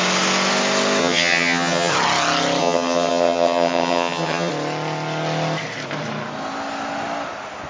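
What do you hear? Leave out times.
Rally cars, Subaru Imprezas and a classic BMW saloon, passing at full throttle on gravel one after another. Each engine revs up and drops with gear changes, over the hiss of tyres on loose gravel.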